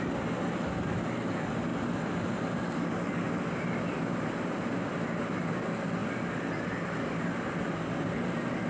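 Tempering liquid with green chillies, curry leaves and mustard seeds boiling in a pan on the stove: a steady bubbling rush.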